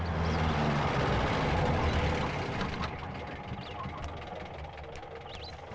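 Hindustan Ambassador car driving up a dirt track and pulling to a stop, its engine loud over the first couple of seconds, then settling to a quieter idle. Birds chirp faintly in the background.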